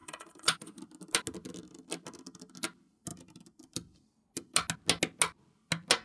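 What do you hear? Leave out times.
Small magnetic balls clicking and snapping together in irregular runs of sharp clicks, with a few stretches of duller rattling between them.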